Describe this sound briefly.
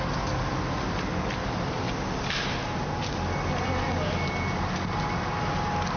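Steady low rumble of motor traffic carried into a concrete tunnel, with scattered light footsteps and crunches on debris.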